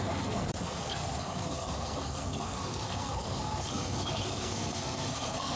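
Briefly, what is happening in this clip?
Stir-frying leafy greens in a steel wok: a metal spatula scraping and clanking against the wok over steady sizzling and burner noise.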